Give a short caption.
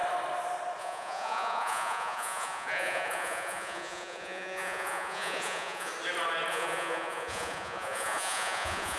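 Table tennis balls clicking sharply off rubber-faced bats and the tabletop during rallies, a quick irregular run of ticks ringing in a large gym hall.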